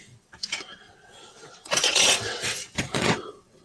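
Trading cards being handled and shuffled on a table: a few short scrapes and clicks, the longest just after two seconds in.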